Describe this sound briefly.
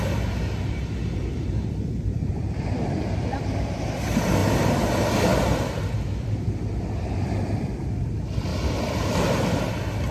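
Small sea waves breaking on a sandy, pebbly shore and washing back.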